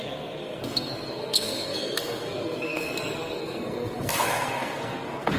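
Badminton doubles rally: rackets hitting the shuttlecock in a quick string of sharp strikes, the two loudest near the end, with shoe squeaks on the wooden court floor. Spectators chatter in the background of a large echoing hall.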